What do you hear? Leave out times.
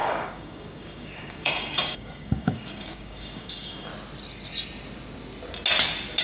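Water poured from a glass carafe into a drinking glass, the pouring note rising in pitch as the glass fills.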